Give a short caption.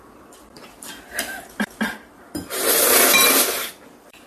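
Tableware at a meal.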